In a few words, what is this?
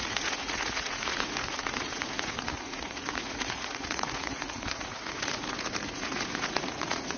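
rain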